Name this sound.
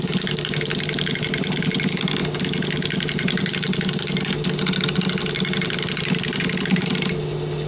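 computer keyboard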